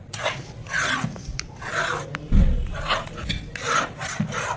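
A spoon stirring and scraping a thick mango and vermicelli custard mixture around a metal pan: a rasping scrape about twice a second. There is a dull thump about halfway through.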